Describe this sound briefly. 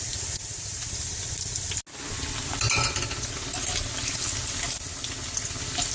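Shrimp-and-cheese fritters sizzling and crackling in hot frying oil, with metal tongs clicking against the pan as the fritters are turned.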